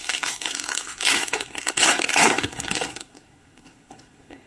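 Foil wrapper of a Donruss trading-card pack crinkling and tearing as it is opened and the cards are pulled out, with louder rustles about one and two seconds in. It stops about three seconds in, leaving a few faint clicks.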